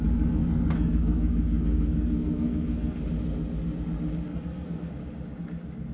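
GMC Yukon XL SUV's V8 engine running just after starting, fading steadily as the SUV drives away. A single short, sharp click about half a second in.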